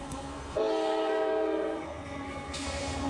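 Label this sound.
train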